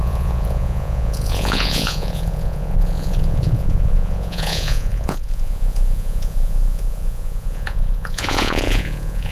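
Plastic Coca-Cola bottles crackling and crunching under a slowly rolling car tyre, with a sharp pop about five seconds in as one bottle bursts and cola gushes and foams out. The car's engine runs steadily and low underneath.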